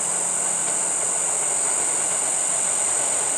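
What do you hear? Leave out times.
Electric commuter train, an ex-JR 205 series EMU, approaching on a curve.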